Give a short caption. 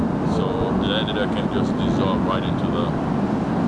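Outdoor ambient noise: a steady low rumble, like distant traffic, with faint indistinct voices and a few brief higher chirps.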